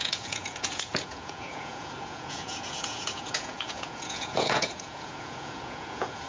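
Hand tools and small objects being handled on a workbench: a scatter of sharp clicks, taps and scrapes, loudest about four seconds in. Under it runs a steady hiss of heavy rain on the garage roof.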